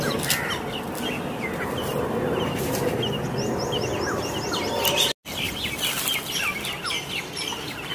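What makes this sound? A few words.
birds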